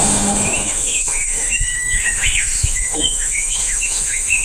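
Outdoor summer ambience: a steady high-pitched insect drone, with birds chirping in short calls from about a second in. A low steady hum fades out about a second in.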